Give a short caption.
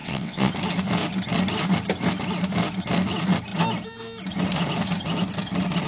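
Tag-engraving machine engraving a brass pet ID tag: a steady motor hum with rapid ticking from the engraving point working the metal.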